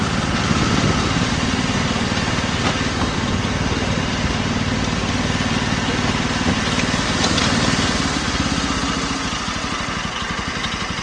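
The small engine of a 7¼-inch-gauge BR Class 03 outline shunter locomotive running steadily under way, with a rapid even pulse. It grows a little quieter near the end.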